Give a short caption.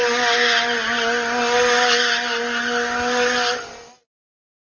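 KZ shifter kart's 125cc two-stroke engine running at high revs.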